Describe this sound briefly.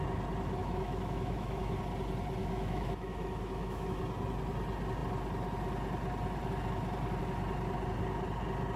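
A bus engine idling steadily: a constant low hum with several steady tones that neither rise nor fall.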